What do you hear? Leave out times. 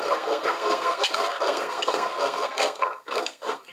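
Silicone spatula stirring and scraping grape purée against a stainless steel mesh strainer, a continuous rasping rub.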